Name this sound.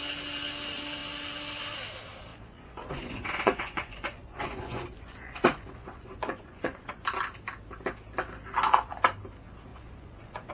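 electric screwdriver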